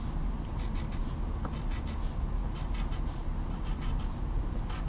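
Pencil scratching short strokes on graph paper, marking tick marks along a drawn axis in quick irregular runs.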